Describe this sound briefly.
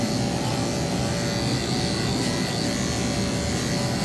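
Corded electric dog-grooming clipper running steadily while it shaves through a dog's thick white coat. It makes a continuous hum with a thin high whine over it.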